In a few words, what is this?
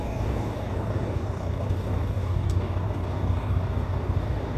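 truck engine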